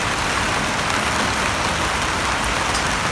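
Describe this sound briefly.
Steady rain falling onto standing water: an even hiss of drops hitting the surface, with faint small ticks from individual drops.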